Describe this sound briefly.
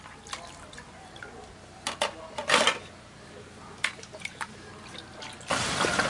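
Water being handled in a basin: scattered splashes and drips.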